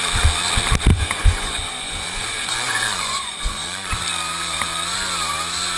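Tomos APN 6 moped's small two-stroke engine running, its revs rising and falling. In the first two seconds it is mixed with heavy knocks and rattles from riding over a rough trail, including one sharp crack about a second in.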